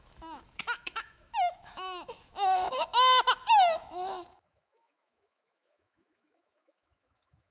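High-pitched laughter, a quick string of giggling calls that rise and fall in pitch. It cuts off suddenly about four and a half seconds in.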